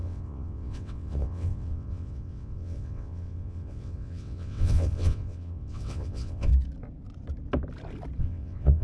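Handling noises aboard a plastic fishing kayak: irregular dull thumps and small clicks as the line, rig and rod are handled. The loudest thumps come about halfway through and near the end.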